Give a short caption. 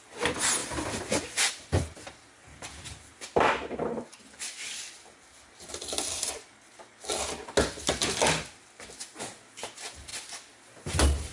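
Intermittent handling noises: knocks, clatter and rustling with quiet gaps between.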